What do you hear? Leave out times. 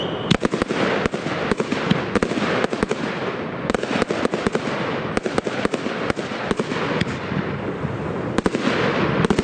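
Professional firework display: rapid sharp bangs and cracks of shells and comets bursting.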